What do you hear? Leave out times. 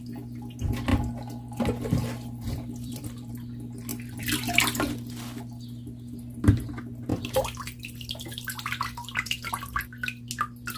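Kitchen tap water running in spells into a plastic basin in a stainless steel sink as amaranth greens are rinsed, with splashing and sloshing between the spells. A steady low hum sits underneath.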